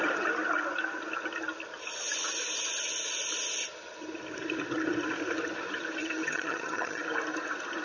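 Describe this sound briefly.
Scuba regulator breathing underwater.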